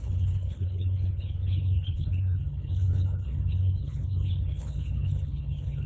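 Wind buffeting a phone's microphone on an exposed cliff face: a steady low rumble, with faint scattered high chirps above it.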